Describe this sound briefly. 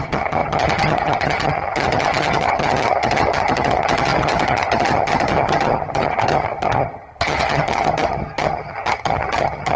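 Heavy automatic small-arms fire.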